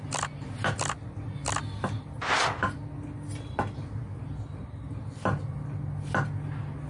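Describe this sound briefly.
A cleaver chopping tempeh on a thick wooden chopping board.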